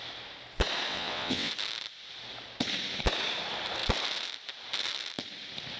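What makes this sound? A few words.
firework cake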